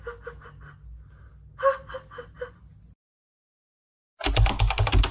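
A woman laughing in short breathy bursts, twice. After a second of silence, near the end, comes a brief loud rhythmic burst with a deep bass.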